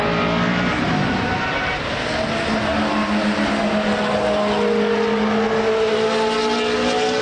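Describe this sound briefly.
Several historic racing cars on track, their engines overlapping and rising and falling in pitch as they accelerate and brake past.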